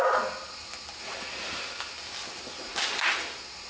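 A dog gives a short bark right at the start, then two sharp cracks come close together about three seconds in.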